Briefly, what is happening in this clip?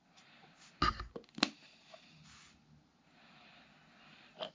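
Clicks, taps and light knocks of a clear plastic storage container being handled as slices of smoked luncheon meat are packed into it.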